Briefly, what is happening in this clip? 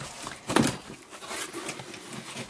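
Box cutter slicing and ripping packing tape on a cardboard shipping box, a long run of irregular scratchy rips and crinkles.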